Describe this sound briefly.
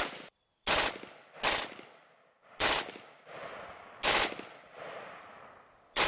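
FN M16A4 rifle firing outdoors.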